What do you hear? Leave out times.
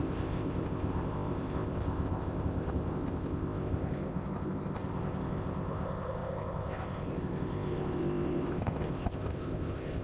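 Engine of a three-wheeler running at riding speed, its note climbing and dropping several times as the throttle changes.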